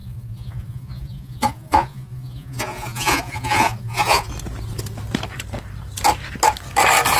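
Cinder blocks and rubble knocking and scraping as they are handled: scattered sharp knocks and clinks, the loudest about one and a half seconds in, and a longer scraping rush near the end, over a low steady rumble.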